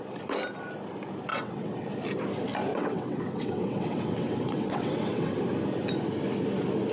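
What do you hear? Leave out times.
Cleaver striking lemongrass stalks on a wooden chopping board.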